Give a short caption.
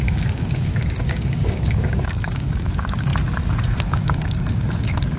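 Batter frying in hot oil in a pan.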